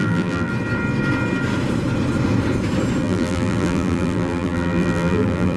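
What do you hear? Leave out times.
Container wagons of a freight train rolling past at a level crossing, a steady rumble with the clickety-clack of wheels over the rail joints.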